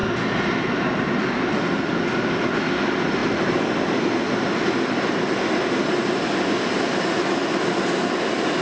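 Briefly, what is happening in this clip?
Budd-built R32 subway train running through an underground station, a steady rumble of steel wheels on rail.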